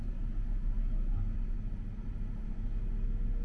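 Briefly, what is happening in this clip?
Running noise of a Mitsubishi Crystal Mover rubber-tyred light rail car: a steady low rumble.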